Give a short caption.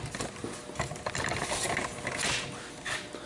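Clunks and rattles of a small drawer toolbox being carried and set down on a folding table.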